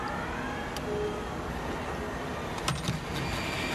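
Steady assembly-plant machinery noise with a few sharp clicks. Near the end a corded electric nutrunner whirs for about a second as it drives the steering-wheel retaining bolt.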